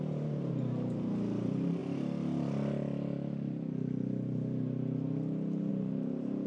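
A motor vehicle engine running close by, a steady low hum.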